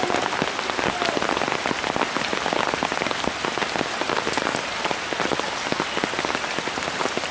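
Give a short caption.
Steady rain falling on the surface of a flooded stream, a dense patter of drops.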